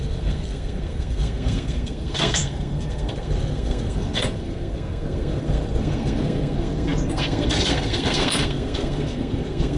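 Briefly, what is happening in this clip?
V3A tram running along the rails with a steady low rumble of wheels and running gear, broken by occasional sharp knocks.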